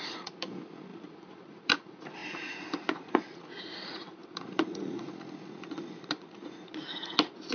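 Plastic clicks and soft handling noise from a small plastic Transformers cassette figure being folded into tank mode: parts snap into place in a series of irregular clicks, with brief rubbing of plastic against fingers between them.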